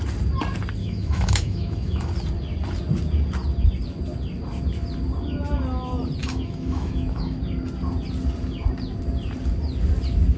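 Chickens: many short, high, falling peeps throughout, with a short run of falling clucks about five seconds in and a few scattered knocks.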